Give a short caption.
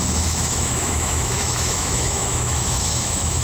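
Steady outdoor insect chorus over a low rumble.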